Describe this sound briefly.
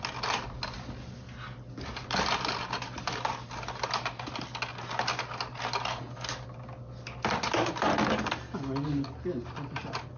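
Irregular clicks, taps and knocks of hand tools and metal parts as an electrician works on a metal electrical box on a table.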